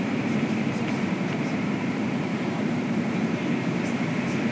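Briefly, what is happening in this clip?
Inside a moving city bus: the engine's steady drone with road and tyre rumble. A few sharp knocks and rattles come through the cabin.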